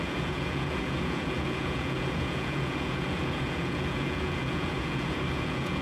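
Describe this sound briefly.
A Goodman gas furnace's draft inducer motor running steadily with a low hum during the pre-purge, while the hot surface igniter heats up before the gas valve opens.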